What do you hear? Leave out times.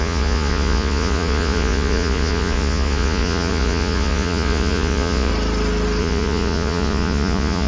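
Kawasaki FS481V V-twin engine on an Exmark Viking 48-inch walk-behind mower running steadily as it warms up just after a cold start, its throttle held fairly high.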